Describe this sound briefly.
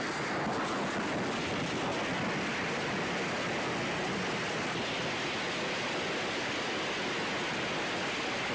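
A long string of firecrackers going off in a very loud, unbroken rattle.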